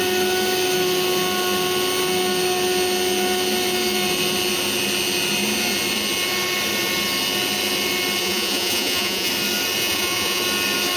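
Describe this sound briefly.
Dremel rotary tool on a 3D-printed CNC machine running at high speed, its bit milling a carbon fiber sheet, with a vacuum hose drawing off the dust.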